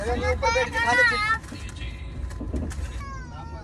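A small child's high-pitched voice calling out twice, the second call sliding down in pitch, over the low steady rumble of a moving passenger train.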